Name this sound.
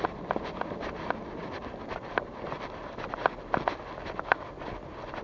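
footsteps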